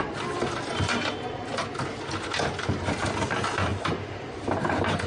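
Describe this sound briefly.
Irregular clicks and knocks of hard plastic as a Daikin split AC indoor unit's circuit board is pried and unclipped from its black plastic housing and lifted out.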